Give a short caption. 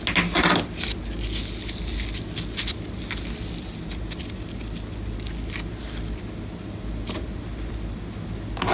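Hands handling glitter slime and small plastic slime tubs: scattered light clicks and taps.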